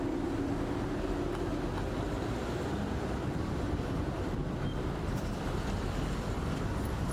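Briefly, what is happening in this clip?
Steady road traffic and engine noise from moving vehicles, with a low engine hum that shifts in pitch now and then.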